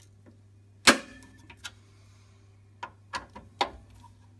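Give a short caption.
Metal clicks and knocks from a screwdriver on the fixings of an Atag boiler's burner assembly as it is refitted.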